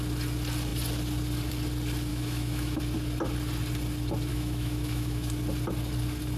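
Cabbage casserole with egg whites frying in a pan, a faint sizzle over a steady low hum, with a few light clicks of a utensil on the pan in the second half.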